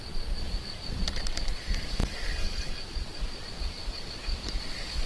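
A steady, high-pitched insect drone over a low, uneven rumble on the microphone, with a few short clicks about one and a half seconds in and a single knock soon after.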